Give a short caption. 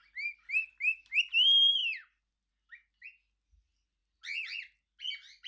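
Cockatiel whistling.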